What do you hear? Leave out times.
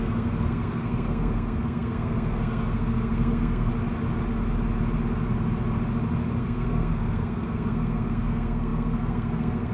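Diesel Tilt Train passing.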